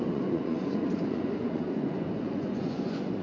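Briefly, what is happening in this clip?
An R32 subway train heard from inside the car, running along a station platform: a steady rumble of wheels on rail that gradually eases as the train slows.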